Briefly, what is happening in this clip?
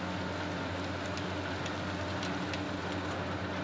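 Sugar mill machinery at the cane unloading yard running with a steady drone and a low hum.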